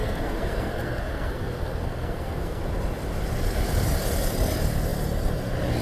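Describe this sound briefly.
Wind rumbling and buffeting on a helmet-mounted microphone while riding a motor scooter, over the scooter's engine and tyre noise. This is the wind noise that the modified helmet mic still lets in at speed on open road.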